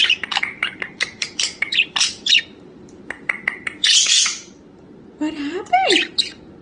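Pet budgerigar chirping and chattering in quick, short calls, with its loudest burst a little past three and a half seconds in.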